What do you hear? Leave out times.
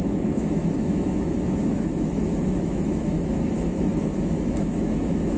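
Jet airliner cabin noise during the climb after takeoff: the engines at climb power and the rush of air along the fuselage, heard from a window seat as a deep, even rumble with a faint steady tone above it.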